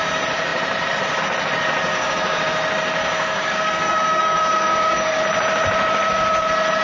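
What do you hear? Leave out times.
Helicopter in flight heard from inside the cabin: a steady drone and hiss with a steady high whine over it.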